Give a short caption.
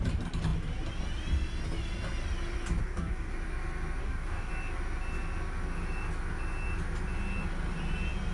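Van Hool A300 city bus heard from inside: the engine and road noise of driving, easing off after about half the time as the bus slows.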